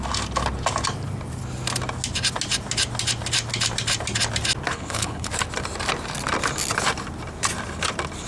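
Hand ratchet clicking in quick, irregular runs as it backs off the small 3/16 nuts holding the heating-element cover on an RV water heater.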